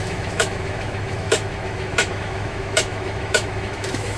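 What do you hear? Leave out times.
Rotary speed-regulator knob of a Crompton DS 51 Plus mixer grinder clicking through its switch positions.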